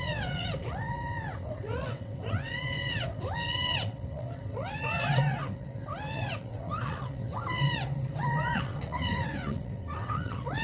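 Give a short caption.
Several young kittens mewing over and over.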